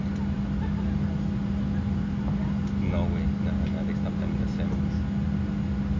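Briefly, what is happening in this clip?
Steady low drone inside a Southwest Airlines Boeing 737 cabin while the aircraft stands still, with faint passenger voices now and then.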